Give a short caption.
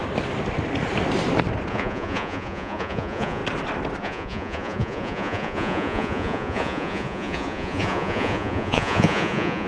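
Ice hockey play around the net: skate blades scraping the ice, with a steady clatter of sticks and puck knocking.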